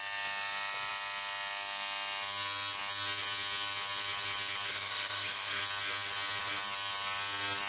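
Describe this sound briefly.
Fossil-preparation scribe, a vibrating needle pen, buzzing steadily as its tip chips away rock matrix from around a trilobite. It starts abruptly and holds one even pitch.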